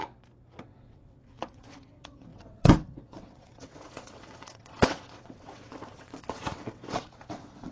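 Trading-card packaging being handled: plastic wrapper crinkling and rustling among small clicks, with a sharp knock about three seconds in and another about five seconds in.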